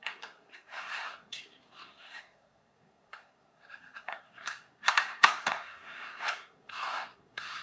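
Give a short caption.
Jigsaw-style toy track tiles being slotted together and slid across a wooden floor: irregular clicks, clatters and short scrapes with brief pauses between them.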